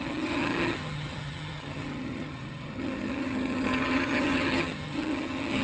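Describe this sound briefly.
Yamaha sport quad's engine revving up and falling back again and again as the rider works the throttle round a dirt motocross track, with rattles and knocks as it goes over the bumps.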